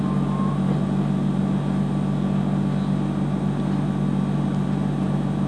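A steady low hum with a faint hiss underneath, unchanging throughout and with no distinct events.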